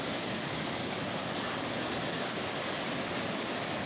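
Waterfall rushing steadily: a low cascade of water pouring over a rock ledge into a pool.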